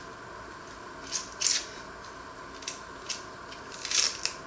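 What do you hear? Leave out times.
Dry onion skin crackling as it is peeled and cut away with a small knife: several short, crisp rustles at irregular intervals.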